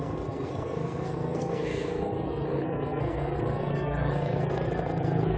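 Toyota forklift running, its engine and hydraulic pump working to raise the mast: a steady hum that grows slowly louder.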